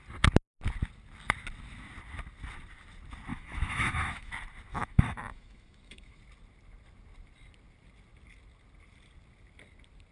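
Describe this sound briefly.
Water rushing past the hulls of an F-22R trimaran under sail, with wind on the microphone.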